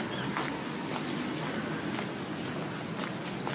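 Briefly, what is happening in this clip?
Steady outdoor background noise with scattered light clicks and taps at irregular intervals.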